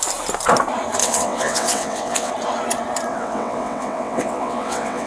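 Light metallic jingling and clicking, like keys or duty-belt gear moving as a police officer walks, with one sharp knock about half a second in. A steady engine hum runs underneath.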